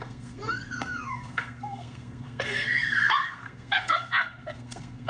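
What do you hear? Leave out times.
Laughter and wordless vocal reactions to a foul-tasting drink.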